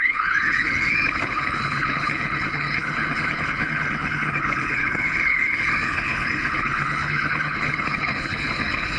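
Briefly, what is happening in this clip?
A small robot's electric drive motors and gears running as it drives across a concrete floor, a whine whose pitch rises and falls with its speed and turns.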